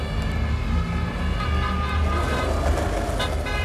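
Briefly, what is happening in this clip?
City street traffic: a steady low rumble of vehicles, with pitched car-horn tones sounding over it.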